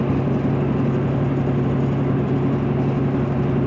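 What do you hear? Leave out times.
Inside a 2010 MCI D4500CL coach cruising at highway speed: its Cummins ISM inline-six diesel drones steadily under tyre and road noise. A few light knocks from the cabin come early in the run.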